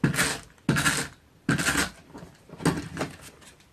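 Adhesive tape being pulled from a small handheld tape dispenser: four short strokes, roughly one a second.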